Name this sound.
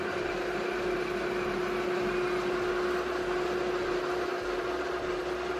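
electric hoist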